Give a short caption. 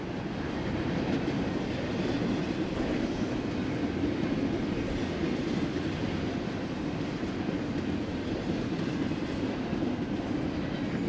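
Double-stack intermodal freight train's well cars rolling past, a steady rumble of steel wheels on rail with clickety-clack over the joints.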